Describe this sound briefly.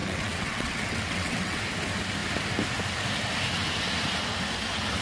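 HO-scale model freight train running on the layout: a steady whir and rattle of the motor and wheels on the track, with a few sharp clicks.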